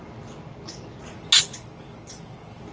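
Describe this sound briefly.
Eating sounds: a few short, sharp clicks.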